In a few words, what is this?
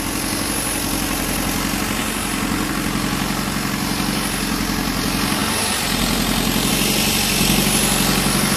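diesel engine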